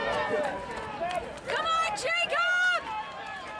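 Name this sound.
crowd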